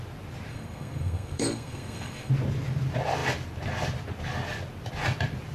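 A sharp click about one and a half seconds in, then soft rubbing and rustling as a paper towel wipes wet paint off a 3D-printed plastic helmet.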